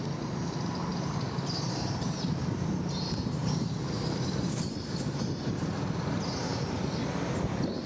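An engine running steadily at low speed, a constant low rumble.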